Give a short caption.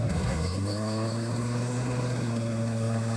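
Jeep Cherokee's engine revving in bursts while it drives through deep mud on a steep slope.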